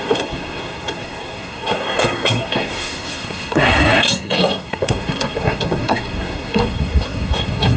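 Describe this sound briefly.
Small metal clicks and clinks of hardware being handled as a 1/4-inch flange nut is started onto a flange bolt on a Firestone Ride-Rite air-spring upper mount.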